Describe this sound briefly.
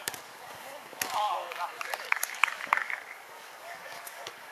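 Small-sided football on an artificial pitch: players shouting to each other across the pitch, with sharp knocks of the ball being kicked.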